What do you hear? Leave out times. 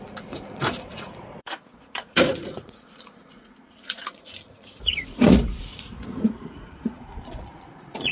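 Small clicks, rattles and metallic handling noises of wires and hand tools being worked at an air handler's control wiring.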